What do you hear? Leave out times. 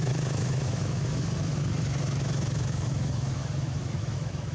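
An engine running steadily at idle, a continuous low hum with no change in pitch.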